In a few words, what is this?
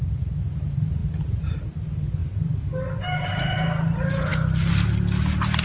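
rooster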